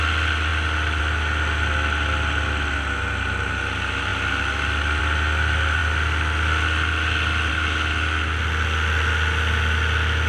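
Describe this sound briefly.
Light aircraft's engine and propeller running steadily in flight.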